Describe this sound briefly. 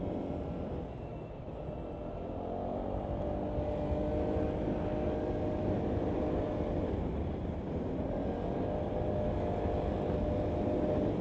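Honda PCX 125 scooter's single-cylinder four-stroke engine under way, over a steady rumble of wind and road noise.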